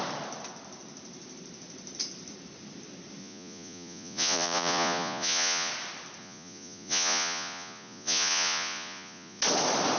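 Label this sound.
pistol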